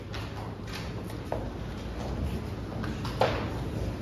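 Soft footsteps and a few light knocks as performers step up to and settle on piano benches, the most distinct about one and a half and three and a half seconds in, over a low steady hum.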